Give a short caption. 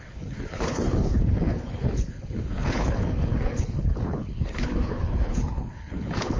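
Mountain bike ridden fast down a dirt jump trail, heard from a camera on the rider: wind rushing over the microphone, tyre noise on the dirt, and frequent rattling knocks from the bike over bumps and landings.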